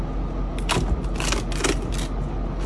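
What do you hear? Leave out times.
Metal tweezers picking and scratching at a grip-tape foot pad, peeling out thin plastic backing strips: irregular small clicks and scrapes over a steady background hum.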